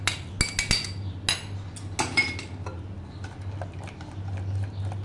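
Metal wire whisk against a glass mixing bowl: several sharp clinks in the first couple of seconds, then quieter, rapid ticking as the whisk beats a thin batter.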